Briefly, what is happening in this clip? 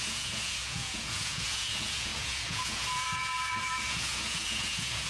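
Replica Teng Yun steam locomotive approaching, hissing steadily as it vents steam low at both sides.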